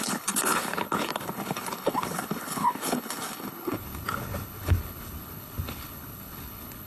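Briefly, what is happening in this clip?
Cardboard cake box being opened by hand.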